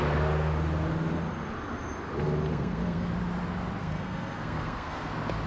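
A motor vehicle's engine running close by over road noise, its pitch stepping a couple of times.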